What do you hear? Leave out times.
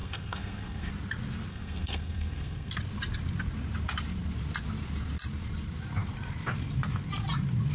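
Scattered sharp clicks and taps of a metal screwdriver and pin against a plastic car door handle assembly as its hinge pin is worked out.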